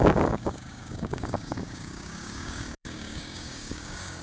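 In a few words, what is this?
ATV engine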